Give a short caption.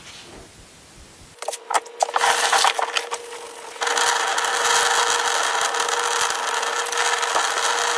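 Tap water running steadily from a faucet into a utility sink while a bolt is rinsed under it. A few knocks come first.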